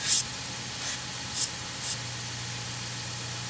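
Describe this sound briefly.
Bench belt sander running, with a metal tool being ground against the abrasive belt: a steady hiss over the motor's hum, with several short, louder surges as the piece is pressed harder.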